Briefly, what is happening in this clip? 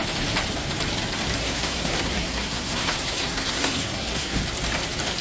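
Small hail mixed with heavy rain pelting a parked car's body and the pavement: a dense, steady patter of many tiny impacts.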